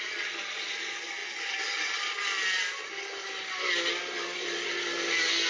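Magic Bullet blender motor running, churning ice, peaches and blueberries into a thick smoothie; the motor's pitch wavers a little as the load shifts.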